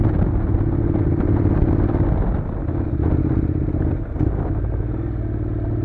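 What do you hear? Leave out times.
Honda NC700's parallel-twin engine running under way on a gravel track.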